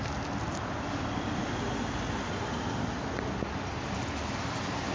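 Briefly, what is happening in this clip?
Road traffic noise: a steady hum of passing vehicles with a faint low engine drone.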